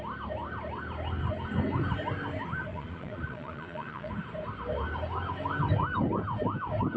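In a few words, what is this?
siren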